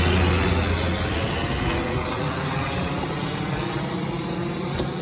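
Airplane flying low overhead: a steady engine drone, strongest at first, that slowly grows quieter as the plane moves away.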